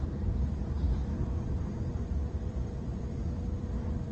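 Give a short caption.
Steady running noise of a Waratah A-set double-deck electric train heard from inside the passenger cabin: a low rumble of wheels on rail with a constant hum over it and a few faint ticks.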